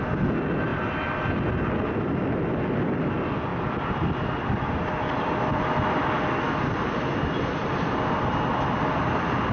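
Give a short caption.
Boeing 757-200's Pratt & Whitney PW2037 turbofan engines running at taxi power as the jet taxis past: a steady jet noise with a thin whine on top.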